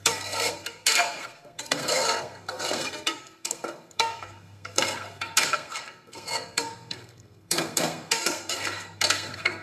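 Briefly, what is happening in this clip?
Metal spoon stirring and scraping liver pieces frying in an open pressure cooker: a quick run of scrapes and clinks against the pot, with a few short pauses.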